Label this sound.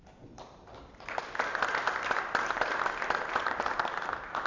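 applause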